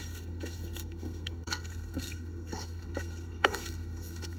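Metal spoon scraping and clinking against a pan as dry ground spices are stirred together, in irregular strokes about twice a second, over a steady low hum.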